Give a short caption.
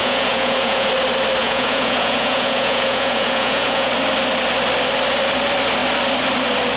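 Tractor-drawn oscillating fan sprayer at work: a steady loud rush of its fans blowing spray, over the tractor's engine drone.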